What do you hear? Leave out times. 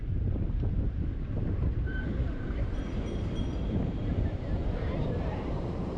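Wind rushing over the microphone of a moving bicycle's camera, with ocean surf breaking on the rocks beside the path.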